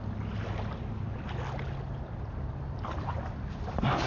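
Cast net landing on shallow water: a short splash about four seconds in, over a steady low hum.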